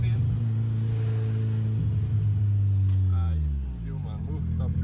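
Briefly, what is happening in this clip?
Turbocharged VW Voyage engine heard from inside the cabin, pulling hard under acceleration.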